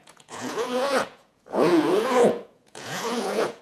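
The zipper on the main compartment of an Aer City Sling fanny pack is pulled open and shut three times. Each pull is a rasp of just under a second whose pitch rises and falls with the speed of the pull.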